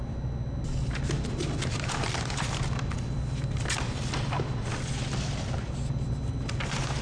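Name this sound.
paper and parts handling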